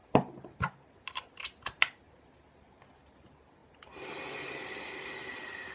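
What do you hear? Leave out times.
A handful of sharp clicks and taps.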